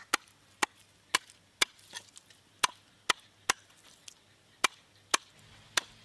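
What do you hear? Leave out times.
A butcher knife chopping shark meat on a wooden log chopping block.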